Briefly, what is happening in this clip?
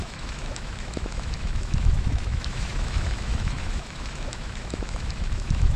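Steady rain falling.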